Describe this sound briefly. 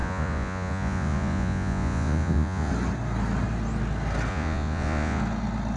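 Detroit Diesel Series 60 12.7-litre six-cylinder turbo diesel of a Terex TA40 articulated haul truck running steadily.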